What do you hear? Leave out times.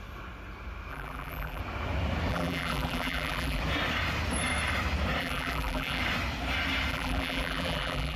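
A train passing over the level crossing.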